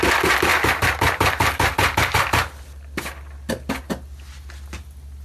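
Rapid hard knocking, about seven taps a second for nearly three seconds, then a few scattered clicks: a stick vacuum's filter being tapped against a hard surface to shake out trapped carpet powder.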